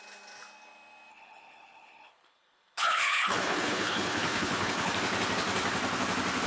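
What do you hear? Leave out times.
Kawasaki Ninja 650's parallel-twin engine being started.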